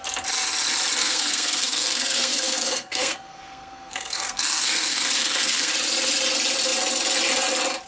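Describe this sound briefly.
Wood lathe motor spinning up.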